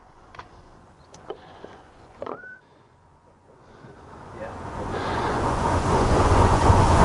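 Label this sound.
farrier hammer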